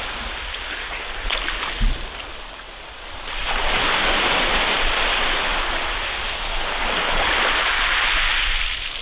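Small sea waves breaking and washing over a shingle beach at the water's edge, swelling louder about three seconds in. A single sharp click comes about a second in.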